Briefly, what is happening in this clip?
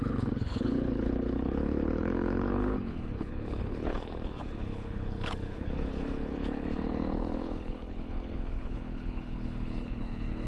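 Honda CRF250 single-cylinder trail bike engine running under load off-road, its pitch rising and falling with the throttle over and over. Scattered knocks and clatters run through it.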